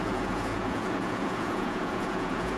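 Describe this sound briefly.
Steady, even background noise with no distinct events.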